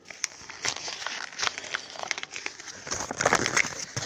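Plastic toy packaging crinkling and crackling as it is handled and unwrapped, getting busier and louder near the end.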